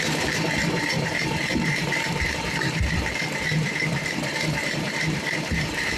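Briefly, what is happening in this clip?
Sewing machine running as it stitches a long, narrow fabric tie strip.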